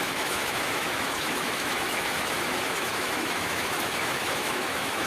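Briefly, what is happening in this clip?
Drizzle falling into a muddy puddle: a steady, even patter of rain with many small drop ticks.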